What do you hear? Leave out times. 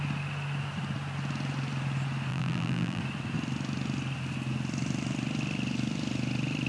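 Honda CRF70 dirt bike's small single-cylinder four-stroke engine running steadily in the distance as it rides a dirt track, with a slight waver in pitch and a higher whine over the engine note.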